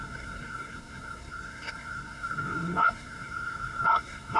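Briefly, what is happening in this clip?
Canada geese honking.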